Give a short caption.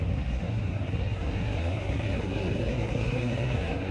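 Motorcycle engines running steadily in slow street traffic.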